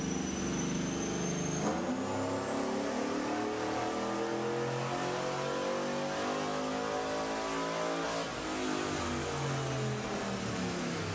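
The cammed 6.0 L LS2 V8 of a 2006 Chevrolet Trailblazer SS runs steadily. About one and a half seconds in it begins one long, smooth rise in revs lasting roughly six seconds, then comes off and winds down, with a high whine rising and falling along with it. This single unbroken sweep is the shape of a chassis-dyno pull.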